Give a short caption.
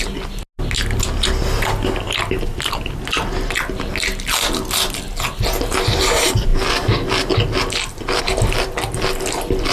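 Close-miked wet eating sounds: fingers mixing rice into oily mutton lung curry on a steel plate, and chewing, as a dense run of small irregular clicks and squelches. Three brief dropouts cut it.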